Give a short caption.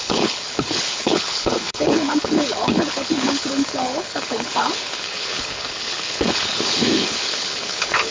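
Minced red chili and garlic sizzling in hot oil in a steel wok.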